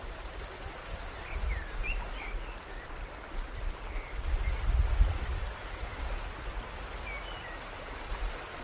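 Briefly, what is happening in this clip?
River water rushing and lapping over a rock shelf, a steady hiss.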